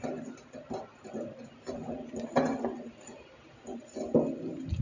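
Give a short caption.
Silicone spatula stirring thickened milk in a stainless steel pot: irregular soft scrapes and squelches.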